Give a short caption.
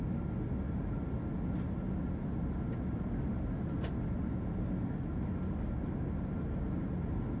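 Steady cabin drone of a Boeing 777-200ER in flight, heard from a window seat over the wing: engine and airflow noise from its Rolls-Royce Trent 892 turbofans, with a faint steady whine above the rumble. A few faint clicks from the cabin sound over it.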